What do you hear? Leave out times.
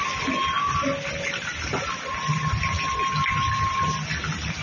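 Water jet from a pipe in a stone pond wall splashing steadily into the pond.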